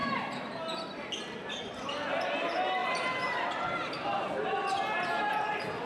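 Basketball dribbled on a hardwood gym floor, with faint voices and crowd murmur echoing in the hall.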